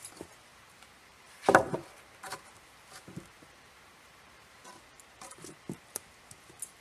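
A long wooden pole set down onto a log bed frame. About one and a half seconds in comes one loud wooden knock with a brief ring, followed by a few lighter wood-on-wood knocks and sharp clicks as the pole is shifted into place.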